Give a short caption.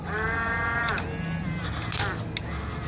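Huina RC toy excavator's electric motors whining as its arm swings and dumps a bucket of gravel into a toy dump truck.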